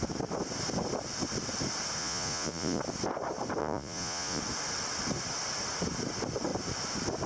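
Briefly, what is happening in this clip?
Strong gusty wind buffeting the microphone, over the steady wash of surf breaking on the beach.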